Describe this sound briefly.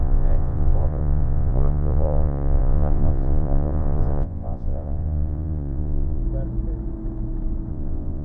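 Ferrari 458 Spider's V8 engine running under way, heard from the open cockpit with the top down and wind noise.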